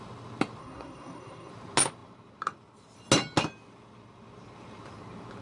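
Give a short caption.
Rotary tumbler's motor humming steadily while its barrel is handled: scattered knocks and sharp clinks of metal.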